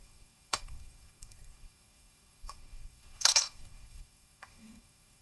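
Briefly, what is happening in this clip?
Plastic clips of a laptop's palmrest top case clicking as it is pried open by hand: a few sharp clicks spread out.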